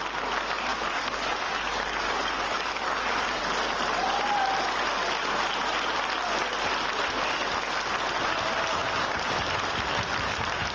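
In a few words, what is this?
applause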